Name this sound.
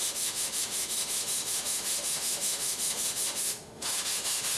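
hand sanding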